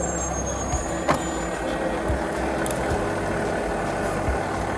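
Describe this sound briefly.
Steady road traffic on a busy multi-lane highway.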